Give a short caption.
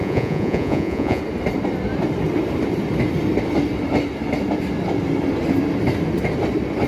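A MEMU passenger train's coaches rolling past close by: a steady, loud rumble of wheels on rails with a continuous clickety-clack of wheels over the rail joints.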